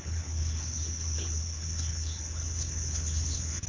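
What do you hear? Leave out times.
Insects chirring steadily at a high pitch over a low hum, with a few faint short chirps.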